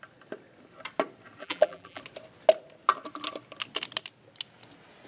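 Hands handling parts among the spark plug wires under the hood: a run of irregular small clicks and taps, a few with a short ring.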